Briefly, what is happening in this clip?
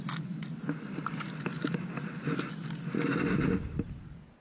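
Steady wind rumble on the microphone, with many small clicks and rustles from handling.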